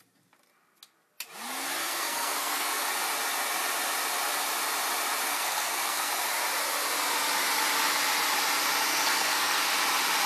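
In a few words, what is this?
hair dryer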